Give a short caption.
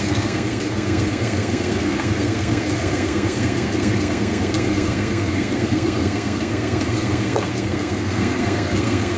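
A steady low hum of kitchen background noise, with a few light clinks as sauce bottles are handled over a ceramic bowl.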